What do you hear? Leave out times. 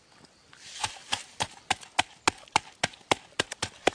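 Pestle pounding red chilies and garlic in a mortar.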